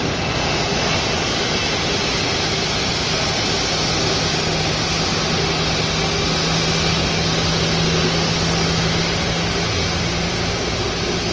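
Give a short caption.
Airbus Beluga XL taxiing, its twin Rolls-Royce Trent 700 turbofans giving a steady jet-engine noise.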